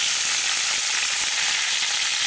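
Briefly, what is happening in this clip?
Whole chicken and vegetables sizzling in hot fat in a large aluminium pot: a loud, steady hiss.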